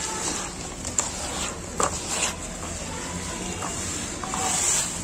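Gloved hands squeezing and crumbling wet cement paste: irregular wet squelches and clicks, with a louder gritty rustle of crumbling cement about four seconds in.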